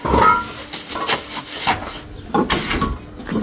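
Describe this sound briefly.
Irregular sharp clinks and knocks throughout, mixed with a person's voice at times.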